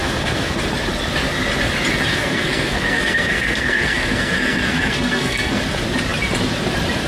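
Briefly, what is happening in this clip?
Narrow-gauge K-28 steam locomotive pulling away.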